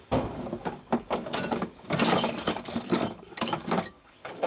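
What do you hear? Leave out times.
Hand tools clattering, knocking and scraping as they are rummaged through and picked up from a shelf.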